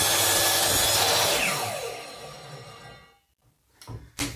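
HiKOKI 216 mm mitre saw running at full speed as the blade is brought down on a strip of wood; it is switched off about one and a half seconds in and the blade spins down with a falling whine. A few light clicks near the end.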